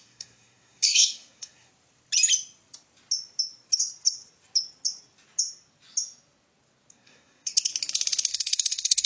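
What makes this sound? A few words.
lovebird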